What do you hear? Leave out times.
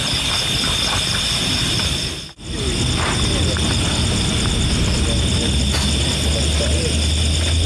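Steady chorus of night insects: high, continuous trilling with a pulsing upper band, over a low background rumble.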